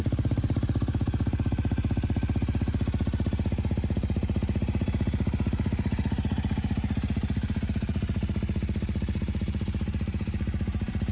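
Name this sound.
motorcycle engine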